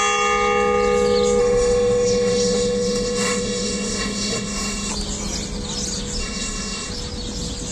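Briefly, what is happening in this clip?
The A-flat hour bell of a five-bell church tower, electrically struck, tolling the hour of noon.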